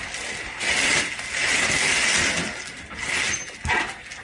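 Plastic packaging bag crinkling and rustling in uneven patches as a large 18-inch subwoofer is worked out of it, with one sharp knock about four seconds in as the heavy speaker is set down.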